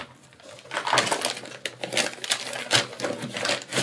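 A mailed paper envelope being opened by hand: paper crackling and rustling in a quick, irregular run of crisp clicks, starting about a second in.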